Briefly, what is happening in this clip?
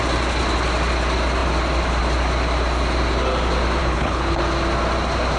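Water tanker truck's diesel engine idling steadily, with a few sharp clicks here and there.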